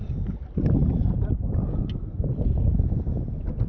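Wind buffeting the microphone on an open boat, with water lapping against the aluminum hull and a few light clicks.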